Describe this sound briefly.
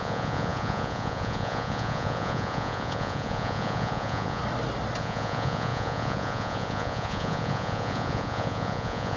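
Homemade compost trommel running: its wire-mesh drum turning with a steady low hum and an even hiss of compost tumbling through the screen, with scattered faint ticks.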